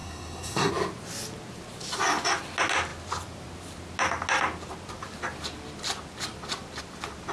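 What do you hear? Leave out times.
A cotton pad wet with cold gun-bluing solution rubbed back and forth over the bare steel of a bayonet scabbard, a light dry scraping.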